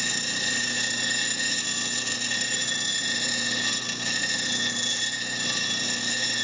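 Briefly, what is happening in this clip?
CabKing 6-inch cabochon machine running with water dripping over its wheels while a stone on a dop stick is ground against a wet wheel: a steady high whine over a grinding hiss.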